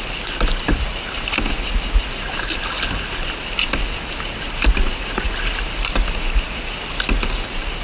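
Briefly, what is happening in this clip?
Kayak paddling.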